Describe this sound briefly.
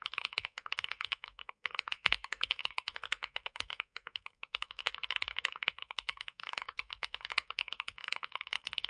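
Typing on a Mr.Suit 80 mechanical keyboard fitted with lubed and filmed Franken switches (NovelKeys New Cream stems in Cherry housings) on a PC plate with full foam and GMK keycaps. Fast runs of keystrokes broken by brief pauses.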